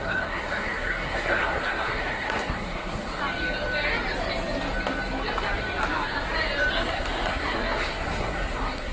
Ximen Station, Taipei - soundwalk
Walk from the station entrance into the station via the underpass, Waiting at the train station platform, Binaural recordings, Sony PCM D50 + Soundman OKM II
Zhongzheng District, Taipei City, Taiwan, October 2013